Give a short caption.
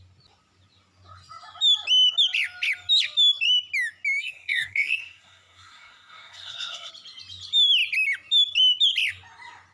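Oriental magpie-robin singing in six loud bursts of rapid, fluttering whistled notes, with short pauses between them. A faint low hum runs underneath.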